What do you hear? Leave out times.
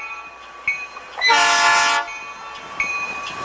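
Diesel locomotive air horn sounding four blasts, each a chord of several notes.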